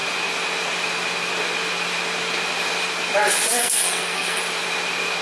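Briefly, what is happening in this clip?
Steady electrical or fan hum of the room.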